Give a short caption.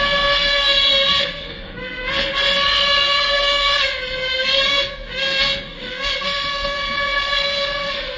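Steam locomotive whistle sounding the grade-crossing signal over the train's rumble on the rails: two long blasts, a short one.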